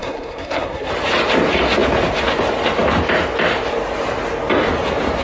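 Cloth rag wiped with alcohol across the truck's painted cab roof around the brake-light opening, in a series of short, irregular rubbing strokes. A faint steady hum runs underneath.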